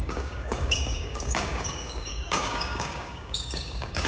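Badminton rally on a wooden gym floor: several sharp racket hits on the shuttlecock, with sneakers squeaking in short high chirps as the players move.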